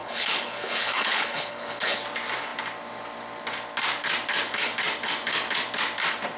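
Sharp clicks and taps of hand work at the edge of a fiberglass wing mold, scattered at first, then a quick run of them at about four a second from around three and a half seconds in.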